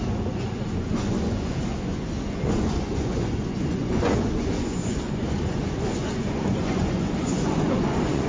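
Seoul Metro Line 4 4000-series electric train running along the track: a steady, loud rumble of wheels on rail, with a single sharp knock about four seconds in.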